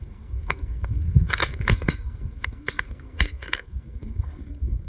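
Irregular sharp clicks and knocks from fishing tackle being handled, likely the rod, reel and feeder as weed is cleared from the line. The loudest clicks come about two and three and a half seconds in.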